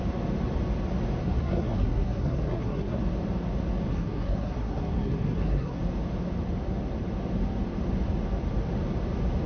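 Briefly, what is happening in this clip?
Steady road and tyre noise inside the cabin of a Nissan Leaf electric car at highway speed, with no engine note.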